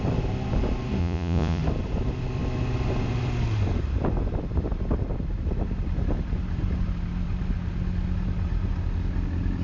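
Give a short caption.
A motor vehicle's engine running hard under a dense low rumble.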